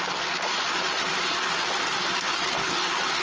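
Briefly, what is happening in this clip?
Steady road and wind noise of a vehicle on the move, with a few faint ticks.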